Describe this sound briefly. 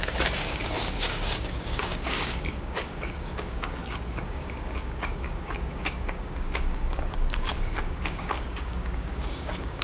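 A person chewing a mouthful of animal-style Shake Shack burger, with wet mouth clicks and smacks throughout.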